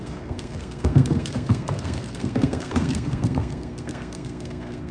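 Dogs' claws clicking and scrabbling on a hardwood floor as a puppy plays with other dogs, with soft thumps of paws and bodies. The clatter is busiest from about a second in until nearly four seconds, then thins to a few light ticks.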